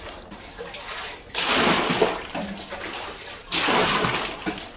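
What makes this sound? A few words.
pouring water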